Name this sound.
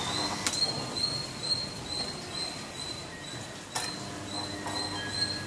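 animal chirping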